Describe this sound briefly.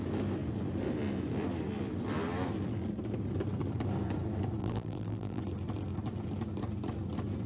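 Several drag-racing motorcycle engines running together, revved up and down over and over, without a break.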